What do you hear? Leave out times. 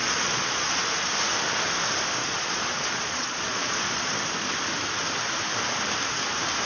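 Heavy tropical downpour: a steady hiss of rain pouring onto the road and surroundings.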